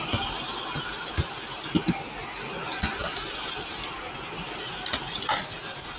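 Scattered keystrokes on a computer keyboard: a few faint, irregular clicks, with a louder one near the end.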